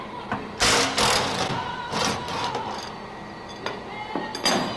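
Power ratchet on a long extension spinning a fuel-tank mounting bolt in two short, loud bursts about a second in and a little after two seconds, with a sharp metallic knock near the end.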